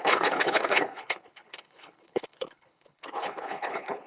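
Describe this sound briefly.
Bench vise being wound in to press a new bearing into its cast housing with a large socket: metal parts clinking and scraping against the vise jaws and the screw rubbing as it turns.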